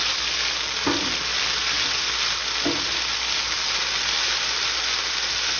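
Tofu scramble sizzling steadily in a frying pan while a wooden spatula stirs and scrapes through it.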